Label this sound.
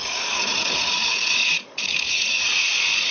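wood lathe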